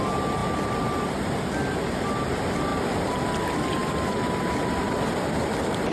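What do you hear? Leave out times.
Steady rush of flowing stream water.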